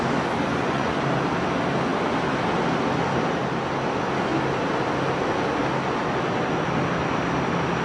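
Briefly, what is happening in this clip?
Steady hum and rumble of Bombardier Flexity Outlook streetcars standing at an underground platform, an even noise with a faint low drone and no sudden events.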